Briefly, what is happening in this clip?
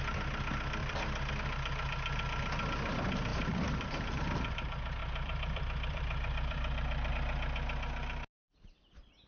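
Multicar M24 small transporter's engine running steadily while its tipper bed is raised to dump a load of firewood.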